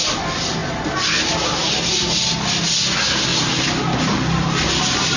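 Wet wipe or cloth rubbed back and forth over a furniture panel, repeated wiping strokes at about one to two a second.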